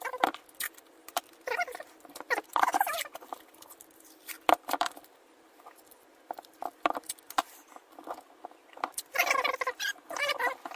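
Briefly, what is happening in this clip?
Masking tape being pulled off its roll in repeated short squeaky strips, in clusters separated by quieter stretches, with light clicks and taps between.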